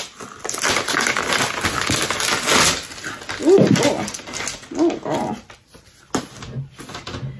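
Clear plastic bag of rough stones crinkling as it is handled and opened, with scattered small clicks. Two short whine-like vocal sounds, rising and falling in pitch, come about three and a half and four and a half seconds in.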